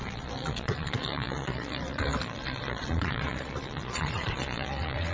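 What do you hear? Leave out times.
A basketball bouncing on an outdoor asphalt court: a dozen or more sharp single bounces at irregular intervals.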